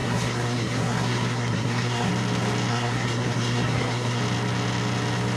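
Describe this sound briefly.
Microwave oven running with a steady electrical hum, with a few faint clicks from the steel Slinky inside sparking.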